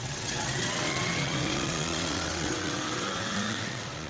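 A passing motor vehicle's engine accelerating, its pitch rising steadily over about three seconds, over street traffic rumble.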